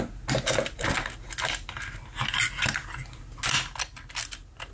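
Separate sharp clicks and light knocks from a Mamiya RZ67 120 film insert being handled as its empty spool is moved and snapped into the take-up side. The loudest click comes about three and a half seconds in.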